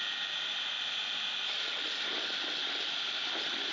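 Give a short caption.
Electric chili paste grinder (a colloid mill driven by an electric motor) running steadily while it grinds chili peppers into paste.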